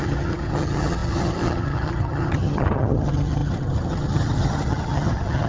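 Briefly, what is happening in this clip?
Car engines pulling away one after another, revving up through the gears with rising and falling pitch, over a constant low rumble.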